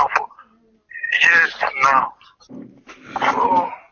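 A man sneezing: a loud voiced burst about half a second in, then a second, noisier one near the end, with speech just before.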